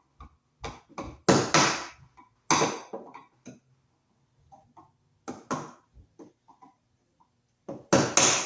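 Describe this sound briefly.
Pliers working at a metal electrical junction box, prying open a hole in it. There is an irregular series of metal scrapes and clanks, some sharp and some drawn out.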